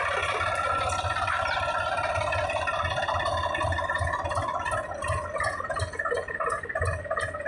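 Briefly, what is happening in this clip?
Powertrac Euro 47 tractor's diesel engine running as it pulls its rotavator through flooded paddy mud, growing fainter as the tractor moves off.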